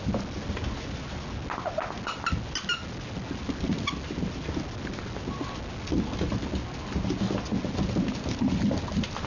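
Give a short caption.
Miniature dachshund puppies tussling over a sock toy, with many short, high squeaks coming in irregular clusters and scuffling of paws on a wooden floor.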